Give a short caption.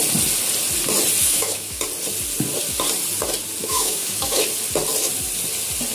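Onion-tomato masala sizzling in hot oil in a metal kadhai while a perforated metal spoon stirs it, scraping around the pan in irregular strokes over a steady sizzle.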